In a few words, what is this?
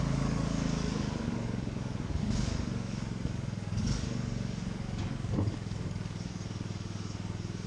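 lawn mower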